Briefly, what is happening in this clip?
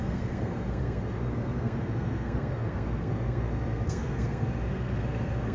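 Cabin noise of a Yokohama Municipal Subway 3000N series car pulling away and gathering speed.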